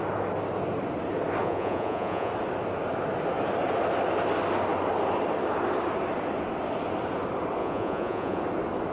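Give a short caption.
Boeing 737-800's CFM56 turbofan engines running at low thrust as the jet taxis, a steady jet hum that swells and eases a few times.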